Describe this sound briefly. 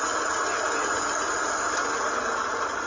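1947 Lincoln Continental's original flathead V12 engine idling steadily.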